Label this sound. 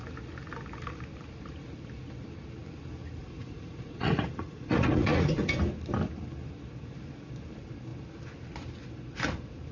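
dishes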